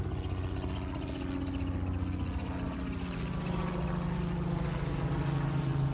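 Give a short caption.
Helicopter flying nearby.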